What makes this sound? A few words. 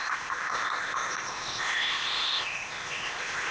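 ambience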